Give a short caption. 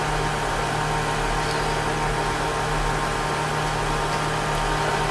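Steady electrical mains hum with background hiss, with a few faint ticks.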